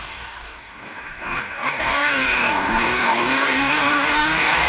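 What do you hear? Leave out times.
Motocross bike's engine revving hard, its pitch climbing and dropping over and over as the rider works the throttle and gears.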